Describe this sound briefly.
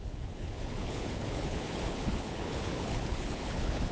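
Rough Caspian Sea surf breaking and washing in as a continuous rushing noise, with wind buffeting the microphone.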